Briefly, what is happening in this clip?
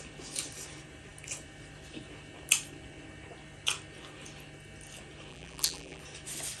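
Chewing a mouthful of fried chicken burger: faint, scattered crunches and mouth clicks, about seven over the stretch.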